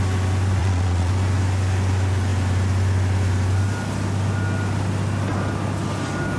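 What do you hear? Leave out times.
Komatsu PC1250 excavator's six-cylinder diesel engine running steadily, a deep constant drone with a steady hiss over it.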